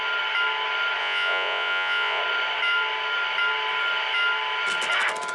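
Model steam locomotive sound: a long, steady whistle chord held over soft, regular chuffing. Rapid clicking starts about four and a half seconds in.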